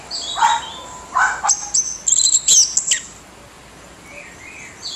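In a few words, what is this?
thrush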